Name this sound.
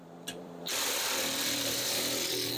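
power tool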